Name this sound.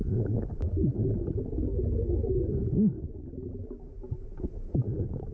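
water movement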